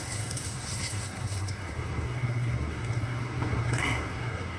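Kitchen sounds over a steady low hum, with one sharp metallic clink about four seconds in, a steel ladle knocking against the steel pan of stew.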